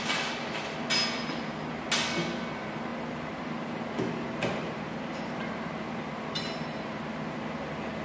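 Steel weight stack of a cable machine clanking as it is set down, then metal clinks of the selector pin being pulled and reinserted to drop to a lighter weight for a drop set. About five sharp metallic knocks, the loudest about one and a half seconds in, some ringing briefly.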